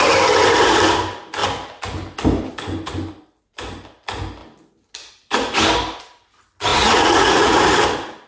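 Milwaukee M18 compact brushless drill driving a 1¼-inch spade bit into a block of wood in high gear (speed 2). It stops and starts: two longer runs of about a second and a half, with short trigger bursts between and after them. In speed 2 the drill cannot bore the hole.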